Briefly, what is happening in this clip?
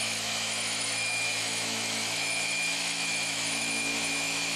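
Rupes machine polisher with a foam pad running continuously against a car's painted door during the finishing polish of a paint correction: a steady motor whine with a high tone, its lower hum shifting slightly in pitch now and then as the pad is pressed and moved over the panel.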